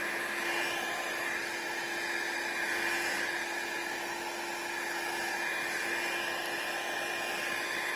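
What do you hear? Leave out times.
A few soft clicks and handling noises.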